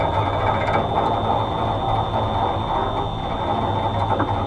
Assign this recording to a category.
Sound effects > Other mechanisms, engines, machines